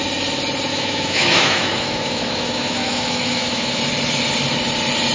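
Meltblown fabric extruder line running: a steady machine drone with several held tones. A short rushing hiss about a second in.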